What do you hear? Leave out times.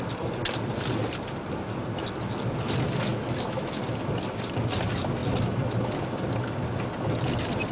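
Isuzu Giga dump truck's diesel engine running with a steady low hum, heard from inside the cab, under a constant rough noise of tyres on gravel and a scatter of small clicks and rattles as the truck drives a dirt road.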